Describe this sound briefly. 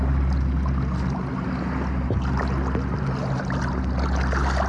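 A boat motor running steadily with a low hum, under noise from the shallow water and wind.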